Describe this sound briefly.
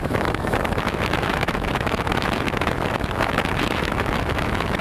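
Outboard motor running on a fishing boat under way, with wind buffeting the microphone and water rushing past the hull: a loud, steady noise.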